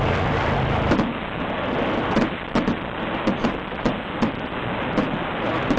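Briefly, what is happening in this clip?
Firecrackers going off from the firework rig hanging beneath a large paper hot-air balloon ('balão fogueteiro'): a long run of rapid, irregular popping and crackling over steady background noise.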